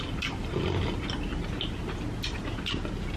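Close-miked wet chewing and mouth smacks of a person eating seafood boil, a handful of short sharp smacks at uneven intervals over a low steady background.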